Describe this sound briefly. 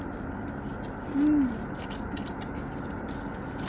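Steady hum inside a parked car, with people eating burgers: chewing, scattered sharp clicks and wrapper rustles.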